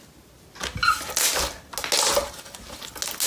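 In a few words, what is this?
slime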